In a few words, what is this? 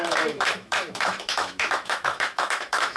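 applause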